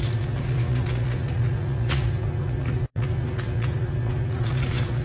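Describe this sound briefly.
Poker chips clicking and clattering now and then as players handle and riffle stacks at the table, over a steady low hum.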